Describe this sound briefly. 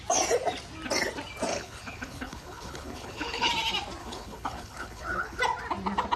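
Goats bleating and chickens clucking in a farmyard.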